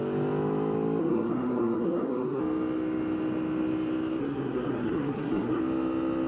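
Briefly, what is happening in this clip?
Sport bike engine at track speed, heard from on board, its pitch climbing under throttle and falling several times as the rider rolls off and brakes for corners, over a steady rush of wind noise.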